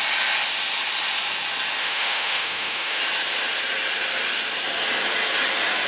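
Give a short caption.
Harbor Freight plasma cutter torch cutting through a 6-inch steel I-beam: a loud, steady hiss.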